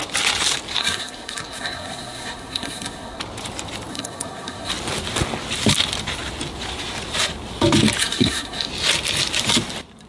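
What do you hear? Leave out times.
Wooden mallet driving wooden stakes into the ground.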